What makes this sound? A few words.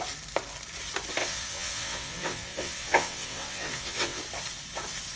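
frying pan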